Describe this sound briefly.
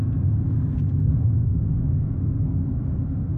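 Car driving along a winding road: steady engine and tyre noise, heavy in the low end, with a constant hum and a few brief clicks.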